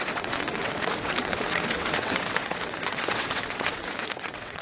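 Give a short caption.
Rain falling on a wet paved square.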